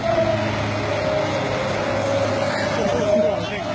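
Doosan 140W wheeled excavator's diesel engine running steadily under load as the boom swings and lifts the bucket, a steady high tone running over the engine hum. Voices are heard faintly over it.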